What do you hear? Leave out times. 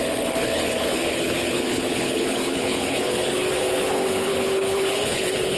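Super late model stock car's V8 engine heard from inside the cockpit at racing speed. Its pitch rises and falls again and again as the throttle opens on the straights and eases into the turns.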